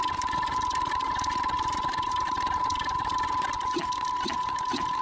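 A jumble of many overlaid video soundtracks playing at once: a steady high tone runs throughout over a dense, noisy clatter. From about four seconds in, a short low pulse with a click repeats about twice a second.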